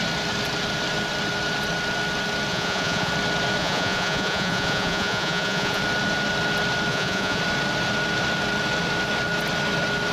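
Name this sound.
fire engine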